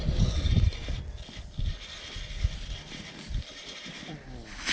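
Rod and spinning reel being handled with gloved hands, giving knocks and rustles and a short whirring turn of the reel near the end, over low wind buffeting on the microphone.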